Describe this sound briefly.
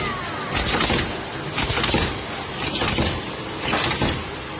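HG 818 rat trap board making machine running through its cycle.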